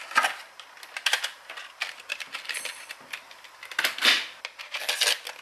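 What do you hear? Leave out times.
Close-up handling sounds of stationery on a paper journal page: a run of clicks, taps and short scratchy strokes.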